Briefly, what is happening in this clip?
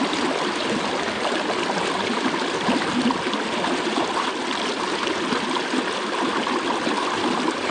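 River current flowing and gurgling around a fallen log at the bank, a steady rush of moving water.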